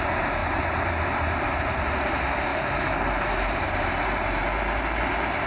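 Tecsun H-501x portable shortwave receiver giving a steady rushing static through its speaker as it is tuned down the 22 meter band between stations in AM mode, no station audible.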